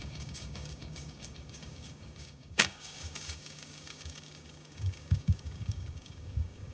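A bow shot: one sharp crack of the bowstring releasing an arrow, about three seconds in. Low thumps and knocks of handling follow near the end.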